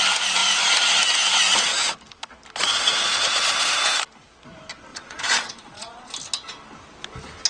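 Power drill with a twist bit drilling a hole through a solar-panel mounting clip into the metal roof rack. It runs for about two seconds, stops briefly, then runs about another second and a half. A few light clicks follow.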